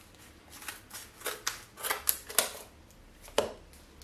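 Scissors snipping through cured expanding foam: a run of crisp, crunchy cuts in quick succession, then a single sharper click near the end.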